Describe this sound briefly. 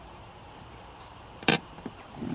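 Handling noises from an angler's tackle and bait.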